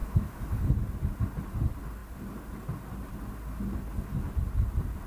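Uneven low rumbling and soft thumps on the microphone over a faint steady low hum, with no speech.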